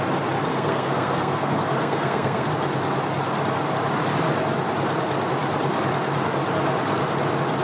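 Concrete mixer's single-cylinder diesel engine running steadily, turning the mixing drum.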